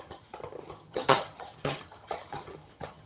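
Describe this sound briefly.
Hands opening a boxed hockey card product: cardboard box and lid handled and set down, with irregular short taps, clicks and scrapes.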